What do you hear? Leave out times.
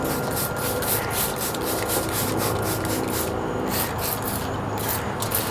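Hand trigger spray bottle spritzing a smoked pork shoulder: many short hisses in quick succession, with a faint steady hum beneath.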